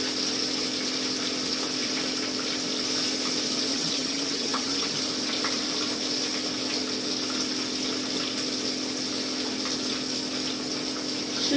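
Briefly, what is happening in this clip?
Fish in gravy simmering in a skillet on the stove, a steady hiss over a constant low hum.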